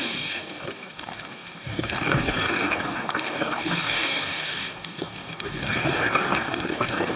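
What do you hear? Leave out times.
Scuba diver breathing through a regulator underwater.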